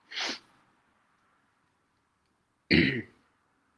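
A man gives two short, sharp bursts from the nose and throat, about two and a half seconds apart, the second louder.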